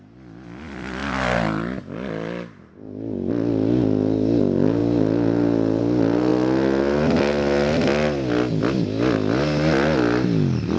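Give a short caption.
KTM 950 Super Enduro's 950 cc V-twin engine revving hard and unevenly, its pitch rising and falling over and over, as the rear tyre spins in grass and soil and throws up dirt.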